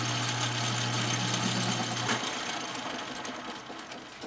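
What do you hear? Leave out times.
Small benchtop metal lathe switched on: its motor starts suddenly and runs with a steady hum and whir.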